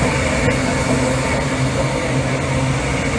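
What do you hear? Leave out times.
Electric suburban train moving past the platform.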